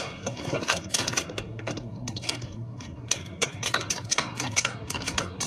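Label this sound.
clicks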